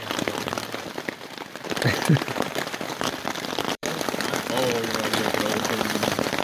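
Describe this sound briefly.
Rain falling hard, with a dense, irregular patter of drops striking a surface close by.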